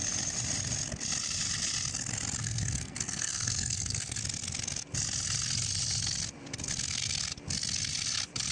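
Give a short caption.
Turning gouge cutting a spinning blank of spalted gumbo limbo on a wood lathe.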